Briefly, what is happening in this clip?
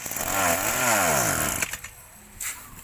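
Ryobi 23cc brush cutter engine started and run.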